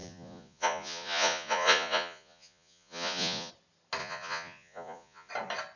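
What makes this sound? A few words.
cutlery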